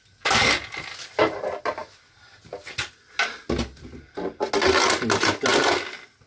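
Handling clatter from a Husqvarna 120 Mark II chainsaw: a sharp knock about half a second in as the saw is set down on concrete, another a second later and a few small clicks, then a dense rattle of plastic on metal near the end as the orange plastic bar cover is pushed over the bar and chain.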